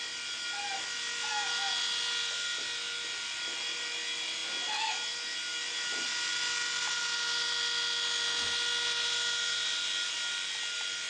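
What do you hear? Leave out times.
Air Hogs Havoc Heli toy RC helicopter hovering.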